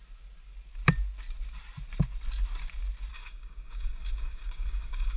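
Downhill mountain bike riding over rock ledges: two sharp knocks of tyres and suspension hitting rock, about half a second in and again a second later, then steady rattling and chatter from the bike over rough rock, under a constant rumble of wind on the camera microphone.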